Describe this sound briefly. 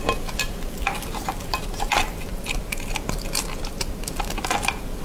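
Cooked crab being broken apart by hand: scattered cracks and crackles of shell and legs snapping, with wet tearing of the body.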